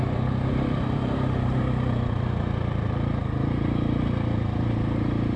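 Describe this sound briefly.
KTM motorcycle engine running under way, held at fairly steady revs. A couple of times the revs drop and climb again as the throttle is worked.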